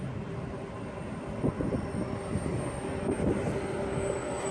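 Rhaetian Railway Ge 4/4 II electric locomotive hauling a regional train away from the station at low speed: a steady electric hum and whine, with a few clacks of wheels on the track, the loudest about three seconds in.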